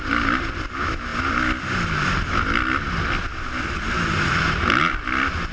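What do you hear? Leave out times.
Dirt bike engine revving up and down again and again as the rider accelerates and backs off through the ruts, corners and jumps of a motocross track.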